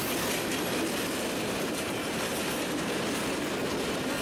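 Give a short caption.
Freight cars of a CSX mixed freight train rolling past: a steady rumble of steel wheels on rail, with clicking as the wheels cross rail joints.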